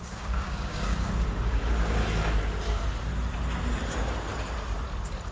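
A motor vehicle passing, its engine and tyre noise swelling over a couple of seconds and then fading, over a steady low rumble.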